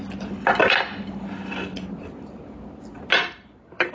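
Roasted beef marrow bones clacking against a ceramic platter as they are picked up and moved. A quick cluster of sharp clacks comes about a second in, then a single sharp clack a little after three seconds and a lighter one near the end.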